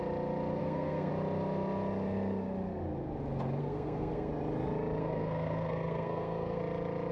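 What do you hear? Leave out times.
Detroit Diesel 12V71 two-stroke V12 diesel in a Kenworth W900A running under load, heard through its straight exhaust stacks.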